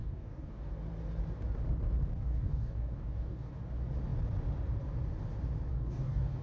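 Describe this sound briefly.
Steady low rumble of a car driving through city streets, its road and engine noise rising and falling with the traffic.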